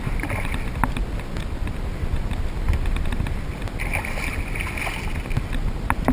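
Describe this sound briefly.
Sharp knocks and clanks on a jon boat as a bass is landed with a net.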